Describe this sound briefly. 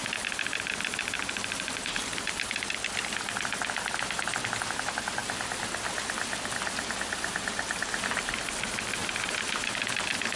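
White storks bill-clattering: the bill snapped rapidly open and shut in a fast, even wooden rattle, in three long bouts, with the first and last the loudest. It is the pair's greeting and courtship display at the nest.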